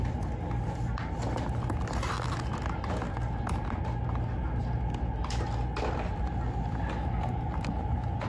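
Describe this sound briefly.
Scattered small clicks and rustles of cardboard and plastic packaging being handled as a doll is worked loose from its box, over a faint steady hum.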